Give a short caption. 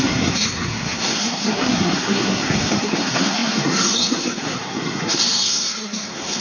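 Intermodal freight cars, double-stack container well cars and trailer flatcars, rolling steadily past: the continuous rumble of steel wheels on rail, with a high-pitched wheel squeal that comes and goes.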